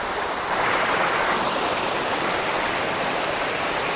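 A waterfall: a steady rush of falling water, which swells a little about a second in.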